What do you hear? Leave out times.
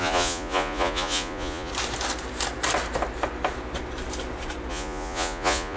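Gloved hands spreading and pressing a sticky oat-and-nut granola mixture across a parchment-lined baking sheet.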